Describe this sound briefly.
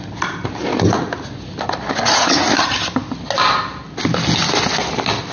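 Clear plastic wrapping crinkling and rustling in irregular handfuls as a small accessory in a plastic bag is handled and unwrapped by hand.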